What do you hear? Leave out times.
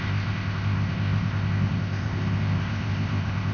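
Komatsu D58P crawler bulldozer's diesel engine running at a steady speed as the machine pushes dirt.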